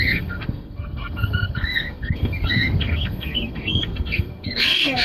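Small parrots chirping and chattering with quick warbled calls, with one louder, harsher squawk about four and a half seconds in. Faint light taps sound underneath.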